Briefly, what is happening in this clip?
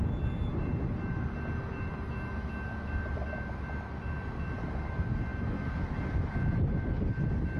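Freight train of tank cars and covered hoppers rolling slowly past: a steady rumble of wheels on rail, a few clanks of couplers and car bodies, and a thin, steady high squeal over it.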